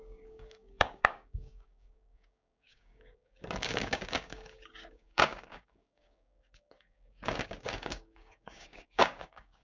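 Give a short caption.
Oracle cards being handled and shuffled by hand. It starts with a few scattered bursts of handling.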